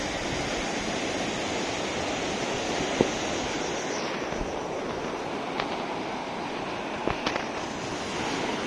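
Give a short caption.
Steady hiss of surf washing on a beach, with a few sharp clicks over it.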